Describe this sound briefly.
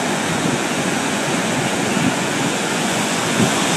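Steady rush of ocean surf, with some wind on the microphone.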